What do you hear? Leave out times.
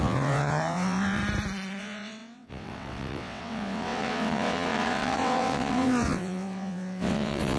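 Ford Puma Rally1 cars' turbocharged 1.6-litre three-cylinder engines revving hard and dropping through gear changes as the cars slide past at speed on gravel, in several passes cut together.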